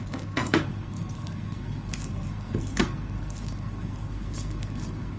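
Hands working soft mashed plantain dough, with light clicks and knocks against a ceramic plate: several close together in the first second and one sharper one about three seconds in, over a steady low hum.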